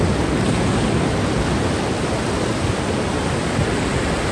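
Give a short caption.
Sea waves breaking and washing up on the beach: a steady rushing surf that swells a little now and then.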